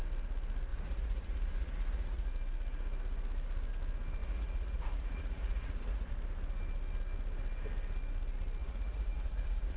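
Test-train locomotive standing with its engine running: a loud, steady low rumble.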